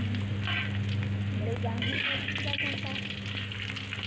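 Salted fish sizzling as it fries in a little oil in a wok, with a metal spatula scraping and clicking against the pan as the pieces are turned; the loudest scrapes come just after two seconds in. A steady low hum runs underneath.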